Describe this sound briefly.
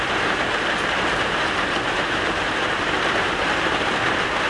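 Steady rain falling, an even hiss with no pauses.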